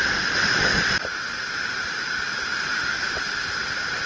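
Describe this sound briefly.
River in flash flood, swollen water pouring over rapids.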